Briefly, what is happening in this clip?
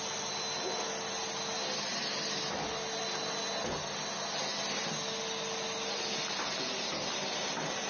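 Numatic Henry cylinder vacuum cleaner running steadily, a constant hum over the rush of suction as its wand is pushed over carpet, with a few short knocks scattered through.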